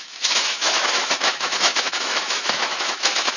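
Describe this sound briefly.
Pink and white tissue paper rustling and crinkling as the sheets are handled and tucked into a woven basket.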